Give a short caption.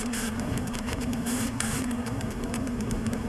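Test clip leads being handled and moved.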